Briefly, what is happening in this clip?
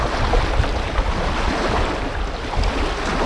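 Wind on the microphone: a steady rushing noise with a low rumble that swells and eases.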